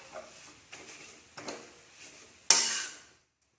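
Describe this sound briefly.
Metal spatula scraping and knocking against a wok while dry-stirring a shredded filling with sesame seeds: about twenty irregular clanks and scrapes, some with a short metallic ring.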